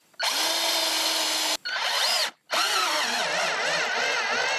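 Black & Decker cordless drill driving screws into a wooden pallet in three runs. There is a steady run of about a second and a half, a short burst, then a longer run with a wobbling pitch.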